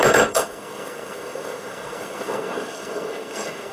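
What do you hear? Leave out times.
Small steel lever handle on a reassembled lathe tailstock being worked by hand, clacking metal on metal against its cast-iron end cap.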